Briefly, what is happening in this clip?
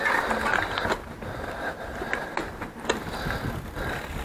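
Mountain bike rolling over a rough dirt singletrack: tyres crunching on the trail, with the bike rattling and a few sharp knocks and clicks over bumps.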